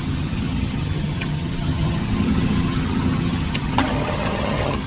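A motor vehicle engine running close by as a low rumble, getting louder about one and a half seconds in and easing off about four and a half seconds in, with a few light clicks.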